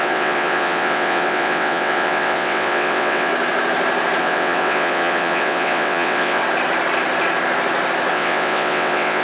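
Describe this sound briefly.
Magnetic particle inspection machine running with a steady mechanical hum made of several held tones, and a few faint ticks.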